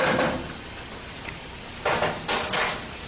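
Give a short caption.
Butter and bell pepper sizzling steadily in a skillet as canned whole kernel corn is emptied in.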